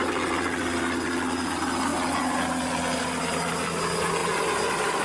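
Light helicopter's engine and rotor running steadily as it lifts off and climbs, a continuous low hum with rushing noise. The sound stops abruptly at the end.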